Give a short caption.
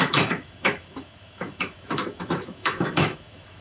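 Hand tools and metal parts clinking and tapping against a compressed-air engine's cylinder as it is put back together. The sound is a series of irregular clicks and knocks.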